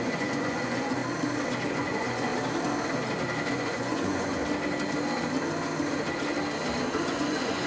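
Wood lathe running steadily while a bit held in the tailstock bores into the end of the spinning wooden pepper mill blank.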